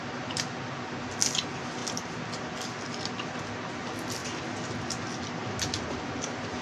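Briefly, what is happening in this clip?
Eating small boiled crabs by hand: wet squishing and chewing, with scattered small crackles and clicks as the shells are picked apart.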